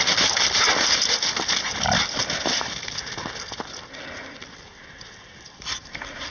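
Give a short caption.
Bouvier des Flandres dogs squealing and whining with excitement.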